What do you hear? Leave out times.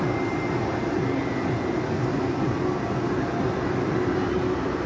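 Steady, loud din of an indoor amusement arcade: a continuous wash of machine noise with a low hum running under it.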